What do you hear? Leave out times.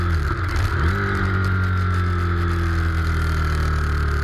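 Honda VTR1000SP1's 1000 cc V-twin engine running at speed.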